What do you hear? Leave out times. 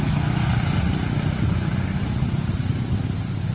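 Steady low rumble with an even hiss of outdoor background noise, no clear tones or distinct events.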